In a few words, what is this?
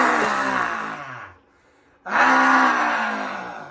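human roar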